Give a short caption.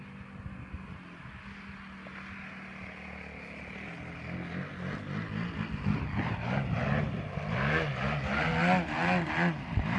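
Large gas-engined RC aerobatic plane (Aeroplus 111-inch Edge, GP123 engine with rear-exit canister mufflers and a 27x11 carbon propeller) running in a nose-up hover. The engine and propeller note keeps rising and falling with constant throttle changes.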